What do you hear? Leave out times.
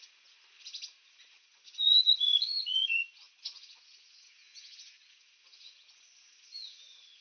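Songbird singing.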